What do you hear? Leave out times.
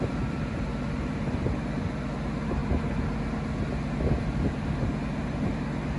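Diesel engine of an XPT power car running steadily with a low, even drone.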